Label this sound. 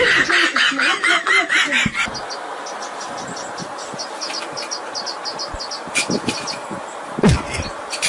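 cat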